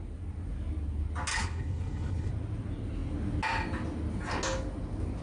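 A few sharp metallic clinks as the set screw at the wheel axle of a metal treadle sewing machine stand is worked by hand, the loudest about two-thirds of the way in, over a steady low hum.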